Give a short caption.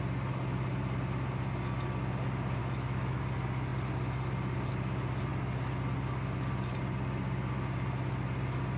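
Massey Ferguson tractor's diesel engine running steadily under load while pulling a plough through the ground.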